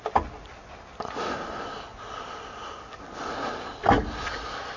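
Hand work on a diff centre in its axle housing while a nut is started on its thread: faint fiddling and breathing, a light knock near the start and a loud knock with a low thud about four seconds in.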